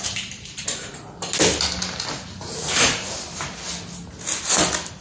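Cardboard flaps of a large shipping carton being pulled open and handled, with three sharp knocks or crackles about a second and a half apart, the last the loudest.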